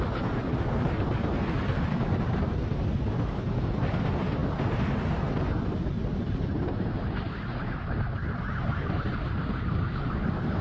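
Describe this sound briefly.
Motorcycle riding at speed, heard from a camera mounted on the bike: heavy wind noise on the microphone over the running engine.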